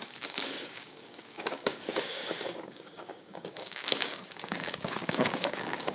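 Plastic shrink-wrap being torn and crinkled off a new VHS tape case: an irregular run of crackles, with the sharpest, loudest ones near the end.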